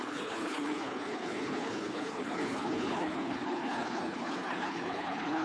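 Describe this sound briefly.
Dirt late model race cars' V8 engines running hard around a dirt oval during a race.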